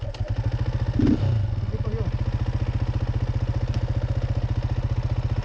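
Dirt bike engine idling with a steady, rapid beat, freshly started.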